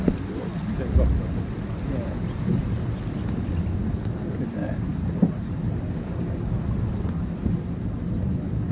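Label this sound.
boat engine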